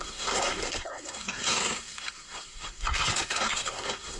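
Hand digging in dry, stony earth with a pick and a hoe: several sharp strikes of the blades into the ground, and soil and stones scraped along.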